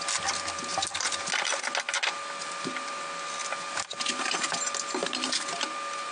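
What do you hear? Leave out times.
Plastic T-Lock tile-leveling clips and wedges clicking and clattering as they are handled and set on porcelain floor tile: many short, sharp clicks in irregular runs. A faint steady hum sits underneath.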